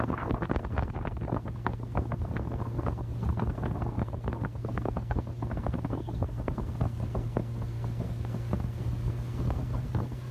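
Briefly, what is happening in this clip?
A 30 hp outboard motor pushing a small aluminium boat at speed, running steadily, with heavy wind buffeting on the microphone and water rushing along the hull.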